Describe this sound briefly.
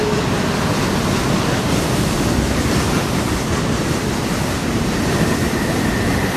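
Freight cars of a loaded grain train (covered hoppers) rolling past with a steady rumble of wheels on rail. Wheel flanges squeal over it.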